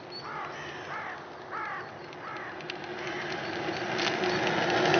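Bicycle towing a child trailer approaching on a gravel track, its tyres crunching louder as it nears. A bird calls about three times in the first half.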